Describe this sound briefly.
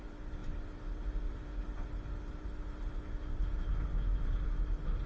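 Historic Basel tram running on its tracks.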